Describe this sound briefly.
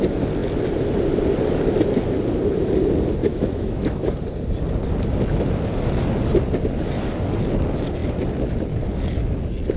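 Wind buffeting the microphone over the rumble of longboard wheels rolling on an asphalt path during a downhill run.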